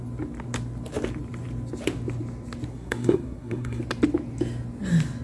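Scattered light clicks and taps from things being handled on a kitchen counter, over a faint steady hum. A short, low, falling vocal hum comes about four and a half seconds in.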